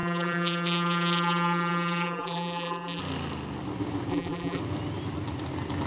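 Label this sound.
tractor engine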